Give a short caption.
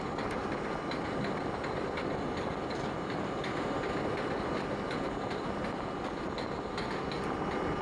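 An R32 subway train running at speed on elevated track, heard from inside the front car: a steady rumble with rapid clicking of the wheels over the rails.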